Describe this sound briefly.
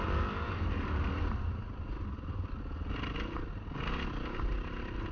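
Yamaha WR single-cylinder four-stroke dirt bike engine revving up and down as it is ridden over a sandy, rutted trail, with wind on the microphone.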